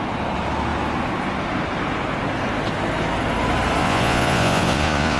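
Double-decker buses' diesel engines and tyres in passing traffic, growing louder over the last couple of seconds as a bus pulls past close by, with a faint whine over the engine note.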